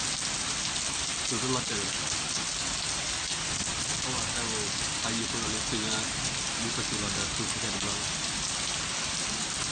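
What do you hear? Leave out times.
Heavy rain falling steadily, an even hiss with scattered close drop ticks.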